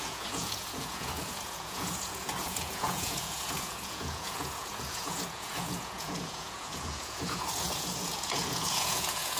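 Wooden spatula stirring and turning cooked tomato rice in a stainless steel pot over low heat, the rice sizzling against the hot pot bottom, with occasional soft scrapes and taps of the spatula on the metal.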